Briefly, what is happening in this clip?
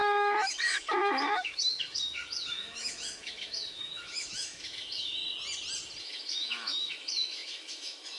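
A run of animal sounds. It opens with a donkey braying in loud pitched calls.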